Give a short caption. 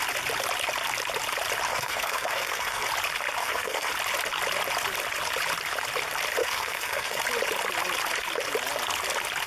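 Mountain valley stream flowing: a steady rush of water with fine trickling and splashing, unchanging throughout.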